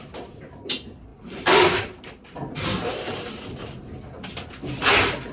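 Dry horse feed being scooped and poured into buckets: rustling, rattling pours with two short, louder pours, one about one and a half seconds in and one near the end.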